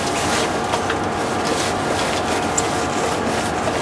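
Ankara cotton fabric rustling softly as it is handled and spread out by hand, over a faint steady hum.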